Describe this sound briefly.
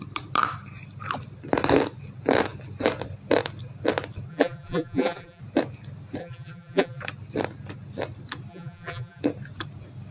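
Slate pencil bitten and chewed close to the microphone: irregular sharp crunches in quick runs.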